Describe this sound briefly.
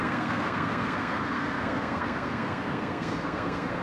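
A car driving past on a stone-paved street.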